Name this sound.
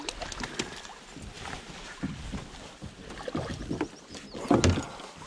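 water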